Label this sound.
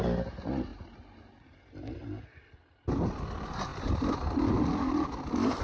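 dirt bike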